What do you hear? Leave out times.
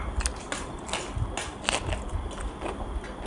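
Scattered light clinks and scrapes of tableware being handled while eating: stainless-steel plates, cups and utensils.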